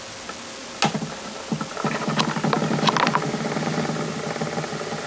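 Spring-wound motor of a Victor Type II gramophone starting the turntable: a sharp click a little over half a second in, a few more clicks, then a steady low mechanical whirr as the platter spins. The record is not yet sounding.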